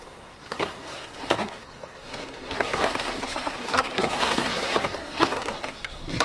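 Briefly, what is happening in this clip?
Dry cut branches knocking and scraping against one another as they are gathered into a bundle of firewood, with many sharp irregular clicks and rustling.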